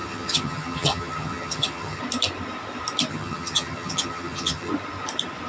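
Computer mouse clicking: about a dozen short, sharp clicks at irregular spacing, the loudest about a second in, over a faint steady hum.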